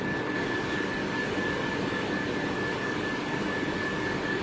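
Steady background hum and hiss from ventilation or machinery, with a thin, steady high-pitched whine running through it.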